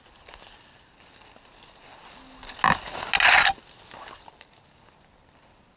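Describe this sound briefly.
Brush, twigs and dry leaves rustling and scraping close to the microphone in a few short bursts as someone pushes through undergrowth.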